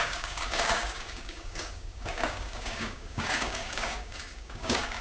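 Footsteps: irregular steps and scuffs, one or two a second.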